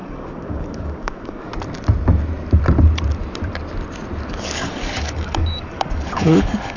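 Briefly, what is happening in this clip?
Handling noises on a kayak: scattered small clicks and knocks of a metal hook and fishing gear being worked by hand, over an uneven low rumble.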